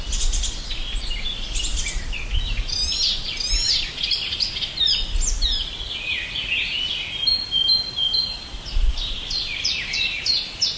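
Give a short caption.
Many small birds chirping and twittering without pause, a dense chorus of quick high chirps and trills.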